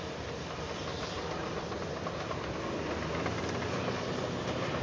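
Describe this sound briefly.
Heavy diesel earthmoving machines working: a Caterpillar 390D excavator and 773D dump trucks.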